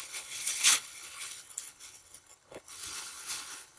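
Plastic being torn and crinkled by hand, with a sharp tear a little under a second in. Near the end comes a longer rustle of a plastic takeout bag.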